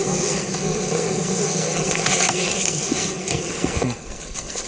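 Honeybees in an active winter cluster in an opened hive, humming steadily. A few sharp clicks come a little over two seconds in and again near four seconds, and the hum drops away about four seconds in.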